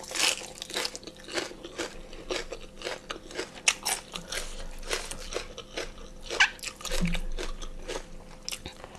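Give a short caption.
Close-miked crunchy chewing and biting of raw cabbage leaves dipped in chili sauce, with dense crisp crackles and mouth clicks.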